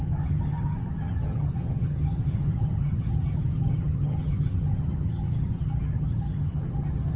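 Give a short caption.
Dusk ambience: a steady high insect drone with birds calling, including a run of short repeated notes, over a low rumble.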